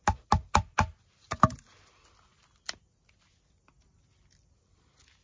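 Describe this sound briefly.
Reiff Knives Circadian bush knife chopping a square notch into a wooden stick.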